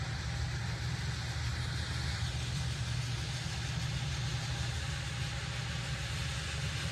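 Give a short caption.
Harvest machinery running steadily across a corn field: a low, even engine drone while a grain cart unloads corn into a truck.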